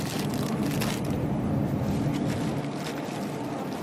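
Plastic bag of whole carrots crinkling as it is handled, mostly in the first second or so, over a steady low rumble of background noise.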